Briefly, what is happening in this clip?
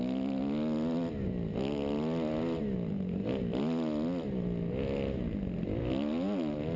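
Kawasaki KX dirt bike engine revving hard and easing off again and again as the rider works the throttle through the trail's turns and bumps, heard from a helmet-mounted camera.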